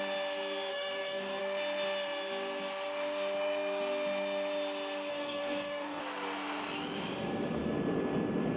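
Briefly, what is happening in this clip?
Electric drill running with a steady whine as it drills small dimples into a forged steel tentacle.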